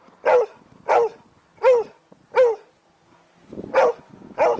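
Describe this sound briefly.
A dog barking during play.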